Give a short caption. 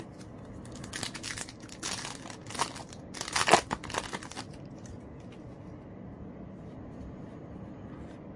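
Foil Yu-Gi-Oh! booster pack being crinkled and torn open by hand.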